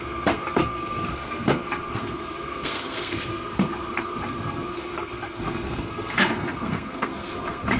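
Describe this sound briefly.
Guillotine paper-cutting machine running with a steady hum, with sharp knocks as a stack of notebooks is handled on its steel bed.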